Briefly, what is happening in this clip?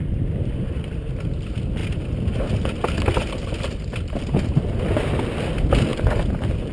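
Mountain bike riding fast down a dry dirt trail: wind on the microphone and tyres running over dirt and stones.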